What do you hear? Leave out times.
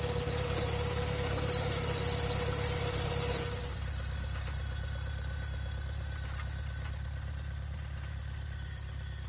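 Farmall 140 tractor's four-cylinder gasoline engine running steadily while it pulls a cultivator through the soil.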